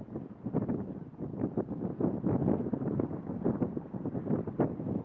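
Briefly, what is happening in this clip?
Wind buffeting the camera's microphone: a loud, irregular rumble that rises and falls in gusts, with brief lulls.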